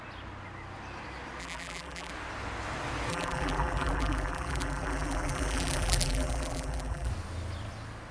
Ex border Border between Slovenia and Italy - IN - OUT
traffic on the ex border between Slovenia and Italy
Gorizia GO, Italy, June 2017